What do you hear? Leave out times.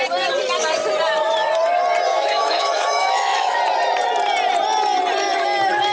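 A crowd of voices, many of them women's, singing out together in long, overlapping held notes.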